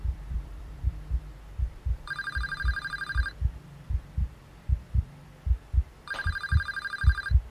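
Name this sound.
telephone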